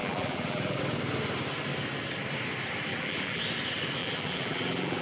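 Steady hum of a motor engine over a haze of outdoor noise, growing louder near the end.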